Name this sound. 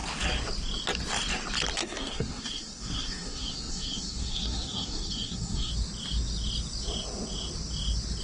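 insect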